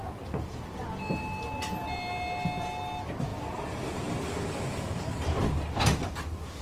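Tram standing at a stop with a steady low hum. A descending two-note chime sounds about a second in and lasts about two seconds. A sharp thump follows about six seconds in, as the sliding doors shut before departure.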